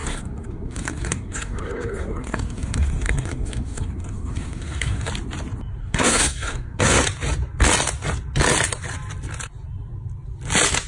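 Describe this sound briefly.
Hands squeezing and pressing slime, foam-bead slime among them.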